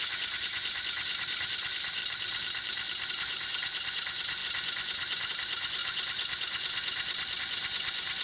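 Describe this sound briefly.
Hand-made 1-inch-scale live steam traction engine running steadily on compressed air: a rapid, even exhaust beat with hissing air and mechanical clatter from the moving parts.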